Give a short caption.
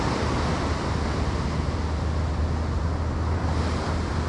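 Ocean surf breaking and washing up the beach, with wind buffeting the microphone as a low rumble.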